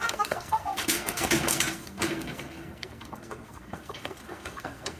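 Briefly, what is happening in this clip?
Freedom Ranger meat chickens clucking as they are lifted from plastic crates.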